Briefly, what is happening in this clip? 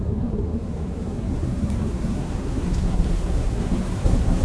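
Heavy rain pouring steadily, with thunder rumbling underneath and swelling louder a few times.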